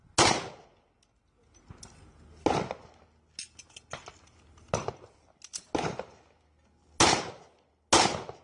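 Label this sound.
gunshots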